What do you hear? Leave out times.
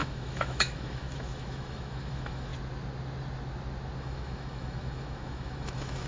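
Leather and tools being handled on a work mat.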